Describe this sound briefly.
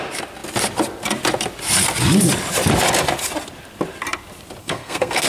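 Plastic side cover of a Samsung ML-1660 laser printer being pried off its hooks with a screwdriver: irregular clicks, taps and scraping of plastic on plastic.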